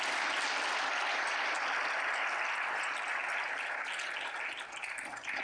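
Audience applauding, a steady full round of clapping that thins out into scattered separate claps and dies down near the end.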